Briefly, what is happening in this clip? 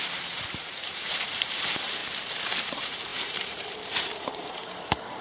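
Wheat stalks and ears rustling and crackling as a hand parts and grips them.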